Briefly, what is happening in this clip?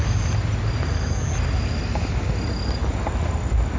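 Insects singing: a steady high drone with short chirps repeating at an even pace.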